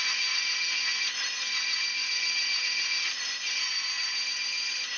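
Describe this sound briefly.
Clarke CBS45MD metal-cutting band saw cutting through a steel knife blank: a steady, high hissing whine with faint steady tones beneath.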